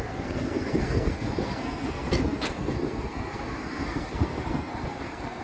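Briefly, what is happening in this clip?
Street traffic and wind rumbling on the microphone of a moving bicycle, with a city bus's engine drawing away ahead, getting slowly quieter.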